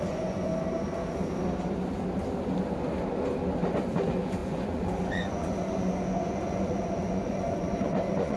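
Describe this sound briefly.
Tokyo Metro 08 series subway car running at speed, heard at the gangway between cars: a steady loud rumble of wheels on rail with clattering over rail joints.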